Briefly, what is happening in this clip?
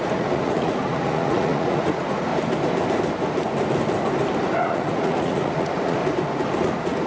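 Kintetsu 1259 series electric train running along the line, heard from inside the car: a steady rumble of wheels on rail with occasional clicks over rail joints.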